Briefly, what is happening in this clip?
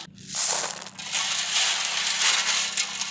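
Handfuls of tiny snail shells rubbed and churned together in an aluminium basin of water, clattering and grinding with some splashing, in repeated scrubbing strokes. The snails are being scrubbed clean.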